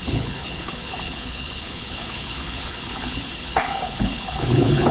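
Steady background hiss, with a brief click about three and a half seconds in and a short low murmur near the end.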